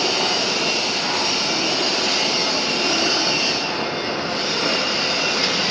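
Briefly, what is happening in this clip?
Steady, loud machinery noise in a welding shop: an even hiss strongest in the high range over a lower hum, with no distinct strokes or breaks.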